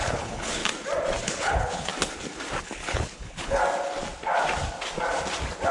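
Blood-tracking hound whining in short, repeated pitched cries, roughly one to two a second with gaps, over rustling movement.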